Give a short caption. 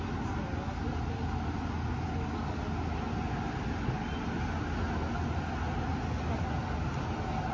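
Interior of a Kinkisharyo P3010 light rail car running at speed: a steady, loud low rumble from the wheels and running gear.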